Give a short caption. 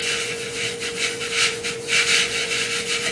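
Floured hands rubbing together as they roll a ball of cookie dough between the palms: an irregular series of dry, swishing rubbing strokes.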